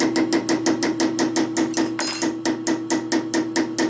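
Rapid metal-on-metal tapping, about six blows a second, with a ringing note under it: a hand-held steel slug striking the chrome-moly tube friction-welded in the lathe chuck, knocking on it to test whether the weld holds.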